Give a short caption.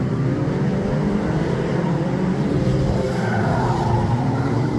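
BriSCA F2 stock cars racing round the bend of a short oval, several engines running hard together, rising and falling in pitch as the cars pass close by and accelerate out of the turn.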